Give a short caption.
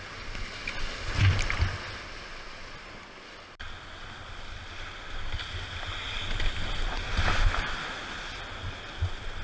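Whitewater rapids rushing close around a kayak, with wind on the microphone and a few sharp knocks.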